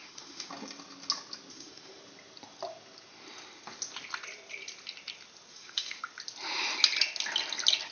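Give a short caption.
Thin stream from a kitchen tap splashing over a budgie bathing on a cupped hand, in irregular bursts that come and go, with a few budgie chirps.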